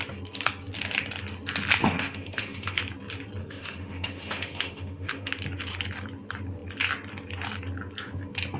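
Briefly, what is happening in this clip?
Foil wrapper of a Pokémon card booster pack being torn open and crinkled, with the cards inside handled: a run of quick, irregular crackles and clicks over a low steady hum.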